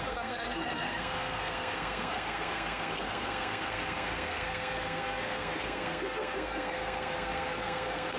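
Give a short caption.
Concrete pump and mixer truck running while concrete is pumped through the boom: steady engine rumble with a constant whine.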